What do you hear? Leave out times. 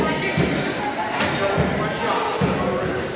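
Voices of spectators and players echoing around a gym.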